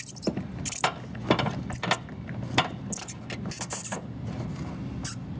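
Metallic clicks and short hisses of shop compressed air as a leak-down tester's hose fitting is taken off and its regulator adjusted to re-zero the gauge.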